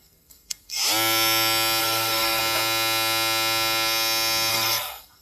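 Kuliland cordless hair trimmer with an Andis blade: a click about half a second in, then the motor and blade start up and run with a steady buzz for about four seconds before it is switched off and winds down.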